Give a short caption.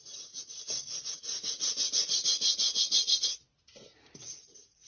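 An orange sanding sponge scrubbed quickly back and forth over the painted steel shell of an M40/M42 helmet, wearing the fresh paint to age it.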